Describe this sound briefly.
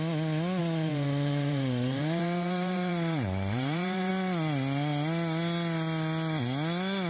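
Husqvarna 365 two-stroke chainsaw cutting into a tree trunk.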